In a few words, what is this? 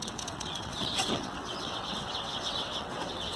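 birds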